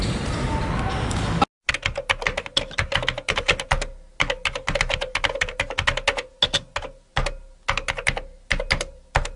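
Computer keyboard typing: a quick, irregular run of key clicks with short pauses, starting about one and a half seconds in after a stretch of room tone.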